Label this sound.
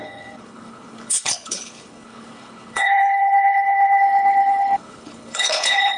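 beer bottle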